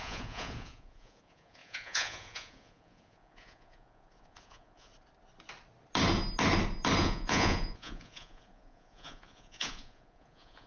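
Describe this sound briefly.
Wood chisel driven by a mallet into a wooden kayak gunwale, cutting a pocket mortise.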